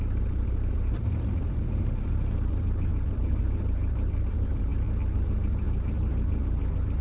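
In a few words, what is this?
boat engine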